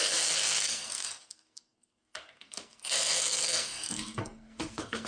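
Milwaukee M18 cordless 3/8-inch impact wrench hammering car lug nuts loose in two bursts of about a second and a half and a second, followed by a few lighter clicks.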